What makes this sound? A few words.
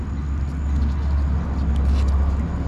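vehicle engine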